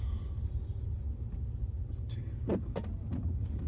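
Steady low rumble of a car's engine and road noise heard from inside the cabin while driving, with three short knocks about two to three seconds in.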